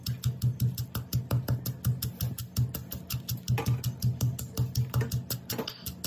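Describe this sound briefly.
Stone pestle pounding garlic cloves and bird's eye chillies in a stone mortar. A few scattered knocks come first.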